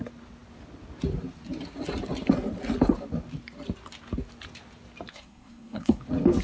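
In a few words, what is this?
dog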